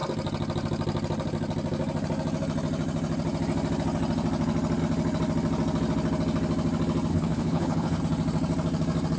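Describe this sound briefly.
Honda CB250 motorcycle engine idling steadily.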